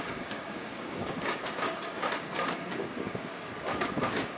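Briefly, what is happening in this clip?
Passenger coaches rolling past, their wheels clacking over rail joints in quick irregular clicks over a steady rumble.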